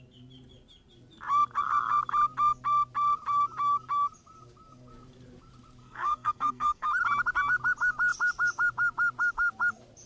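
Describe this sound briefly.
Zebra dove (local perkutut) singing: repeated bursts of quick staccato cooing notes.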